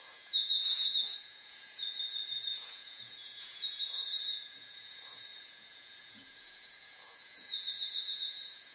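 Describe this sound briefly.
Steady outdoor insect chorus: several unbroken high buzzing tones.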